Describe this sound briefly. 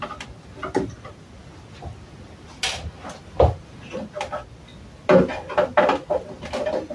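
Irregular clicks, knocks and scraping of plastic and sheet-metal parts as an iMac G3 is taken apart by hand.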